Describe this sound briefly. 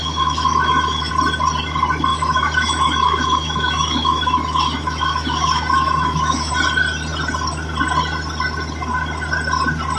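Borewell drilling rig running, with water and rock slurry gushing and splashing out of the borehole around the drill pipe: the bore is yielding water. Under the splashing there is a steady low hum and a steady high whine from the rig.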